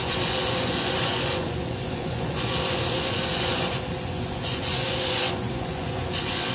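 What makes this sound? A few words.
hand sanding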